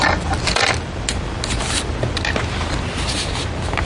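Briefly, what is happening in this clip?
Thick paper and file-folder pages rustling and scraping as they are handled and shuffled, with irregular sharp clicks and taps from wooden clothespin clips being put on to hold them together.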